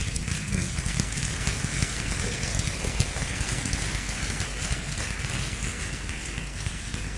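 Congregation applauding: a dense, steady clatter of many hands clapping that eases off slightly toward the end.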